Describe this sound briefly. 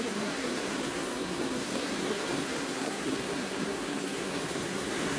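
PKP Intercity passenger coaches running past along a station platform, a steady rumble of wheels on rail.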